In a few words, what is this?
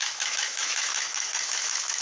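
airsoft gun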